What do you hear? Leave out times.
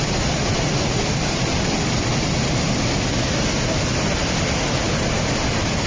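Iguazu Falls: water pouring over the falls makes a steady rushing noise.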